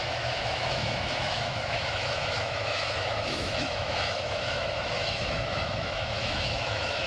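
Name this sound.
jet engine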